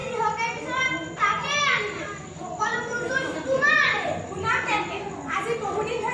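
A young girl's voice speaking stage dialogue, high-pitched and with a strongly rising and falling, dramatic intonation.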